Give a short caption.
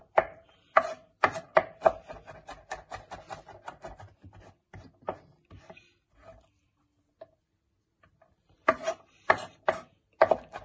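Kitchen knife mincing garlic and green onion on a wooden cutting board: fast, uneven knocks of the blade on the wood mixed with scraping, in runs broken by two short pauses.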